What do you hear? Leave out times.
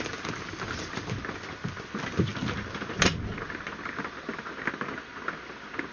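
Steady rain pattering on a camper's roof, heard from inside, as a dense crackle of small drops.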